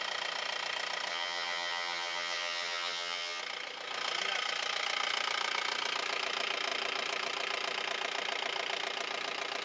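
Vehicle engine idling steadily under an open hood with a busy, rapid clatter, dipping briefly about three and a half seconds in before settling back.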